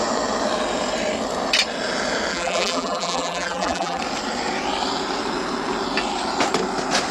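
Handheld charcoal lighter running at a high setting, a steady rushing jet aimed into the base of a charcoal chimney starter to light the newspaper under the charcoal, with a few clicks along the way.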